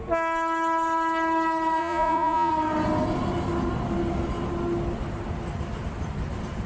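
A locomotive horn sounds one long blast as a freight train passes close by. Its pitch drops slightly as it goes by and it fades over a few seconds, giving way to the steady rumble and clatter of freight wagons rolling over the rails.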